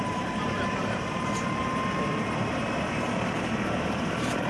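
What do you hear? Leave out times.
Turbine helicopter running on the ground.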